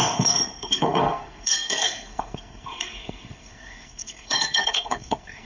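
Metal spoon clinking and scraping against a small glass bowl while sugar is scooped out: scattered taps, then a quick run of clinks about four and a half seconds in.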